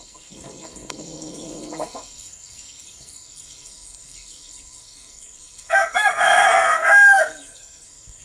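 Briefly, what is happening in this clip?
A rooster crowing.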